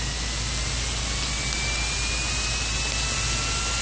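Small brushed DC motor from a paintball hopper, run by Raspberry Pi PWM, whining with a pitch that rises slowly as the duty cycle ramps up. A second, lower whine joins past the middle, over a steady high hiss.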